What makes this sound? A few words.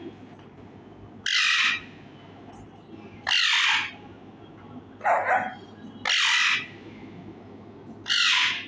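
parakeet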